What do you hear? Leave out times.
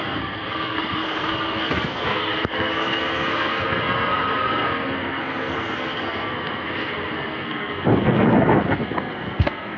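Sur-Ron X electric dirt bike under way, its motor whining in steady tones that drift slightly in pitch, over tyre hiss on the wet path and wind on the microphone.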